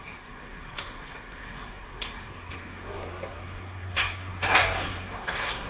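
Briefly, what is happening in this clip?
Close-up eating noises from chewing duck meat eaten by hand: a few sharp clicks.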